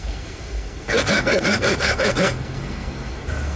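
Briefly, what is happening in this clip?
Carving hatchet working a spalted sycamore blank on a chopping stump.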